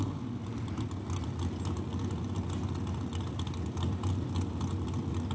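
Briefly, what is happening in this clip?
Lifted '92 Chevy 2500 mega truck's engine idling at a steady, deep pitch while hitched to the pulling sled, before it launches.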